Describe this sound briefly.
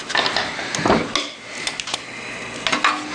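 A socket and breaker bar are clinking and knocking on a motorcycle's rear wheel bolts as they are worked loose, giving scattered metallic clicks.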